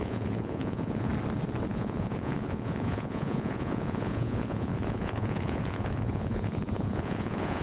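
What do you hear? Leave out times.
Hubsan quadcopter's motors and propellers whirring steadily in flight, picked up by its onboard camera, with wind buffeting the microphone.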